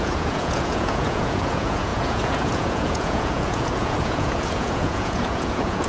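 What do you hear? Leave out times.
Steady rain falling.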